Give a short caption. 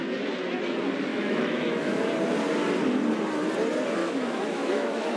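Several sprint car engines racing together on a dirt oval.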